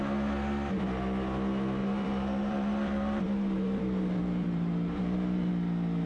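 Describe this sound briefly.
Onboard sound of a NASCAR Cup Series car's V8 engine at race pace.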